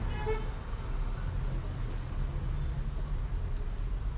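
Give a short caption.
Town street traffic: a steady low rumble of vehicles.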